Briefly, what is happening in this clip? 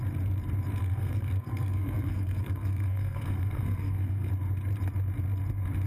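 Steady, loud low rumble of a bicycle rolling over wet city pavement, carried up the seat post into a GoPro Hero 2 mounted there, with no distinct events standing out.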